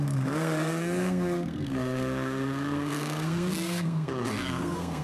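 Autocross car engines revving hard, the pitch dropping and climbing again a few times, as two cars that have collided on a dirt track push apart and pull away.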